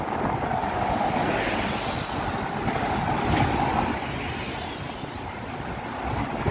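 MTR train running with a steady rumble, with a brief high wheel squeal about four seconds in and a shorter one a second later.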